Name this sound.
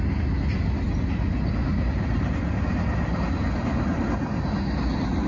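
freight train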